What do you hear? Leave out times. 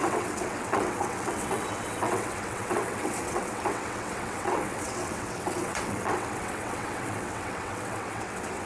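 Sliced onions sizzling in hot oil in a kadhai as they fry toward golden brown, a steady hiss.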